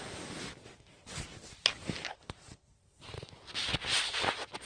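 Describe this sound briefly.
Rustling of bedsheets and handling noise close to the phone's microphone, with scattered clicks.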